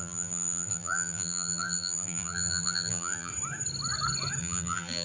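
Outdoor animal chorus: a long run of short rising chirps, about three a second, over short, regularly repeating buzzing pulses higher up and a steady high whine.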